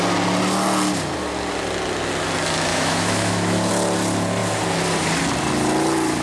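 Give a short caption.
Rear-wheel-drive ice race car's engine revving hard under acceleration.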